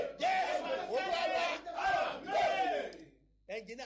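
A man's loud, raised voice calling out in long, strained syllables, breaking off about three and a half seconds in.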